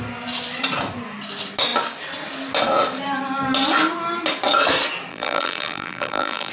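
A metal spoon scraping and knocking against a steel kadhai as roasted semolina is emptied into a steel bowl: a run of irregular scrapes and ringing metal clinks.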